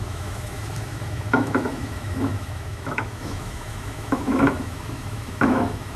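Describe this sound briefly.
Hot oil and fried onions sizzling as they are tipped into a pot of mutton paya gravy, in two loud stretches.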